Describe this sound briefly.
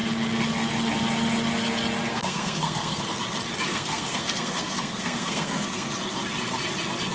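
Hand-held rotary buffing tool with a small abrasive wheel, running steadily while it is pressed against a rubber patch cut from a tyre. It is roughening the rubber's surface, with a continuous whirring and scuffing.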